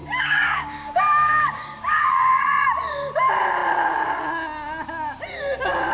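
A young woman screaming in agony: several long, loud screams in a row with short breaks between them, the last ones shorter and shakier.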